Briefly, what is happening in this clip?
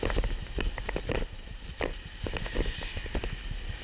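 Bicycle rolling over sidewalk pavement, rattling with many sharp clicks and knocks. The rider puts the rattle down to newly fitted brakes.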